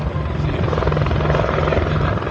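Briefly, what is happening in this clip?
Twin-engine Airbus Helicopters AS355 Écureuil 2 helicopter flying at a distance: a steady, continuous rotor beat from the main rotor and its two turbine engines.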